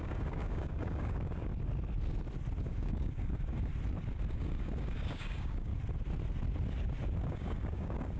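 Wind buffeting the microphone over the steady rumble of a vehicle travelling along a road bridge. About five seconds in there is a brief louder rush as a bus goes by, and near the end a short high chirp.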